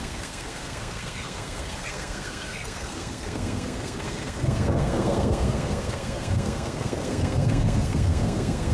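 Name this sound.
thunderstorm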